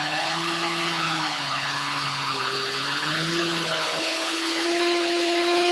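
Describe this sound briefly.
Two-stroke chainsaw running at high revs.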